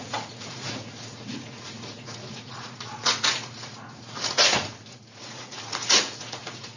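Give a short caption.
Clear plastic wrapping on a large rolled-up umbrella crinkling and rustling in irregular crackles as hands grip and pull at it.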